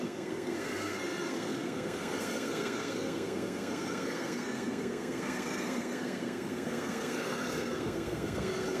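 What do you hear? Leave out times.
A DB class 185 electric locomotive passing close by at the head of an intermodal freight train.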